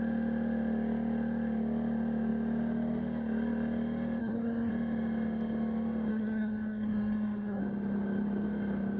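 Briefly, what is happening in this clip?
Can-Am Outlander ATV engine running steadily at an even pitch.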